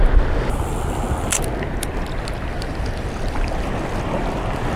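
Calm, shallow surf water lapping steadily around a wading angler, with one sharp click about one and a half seconds in and a few faint ticks after it.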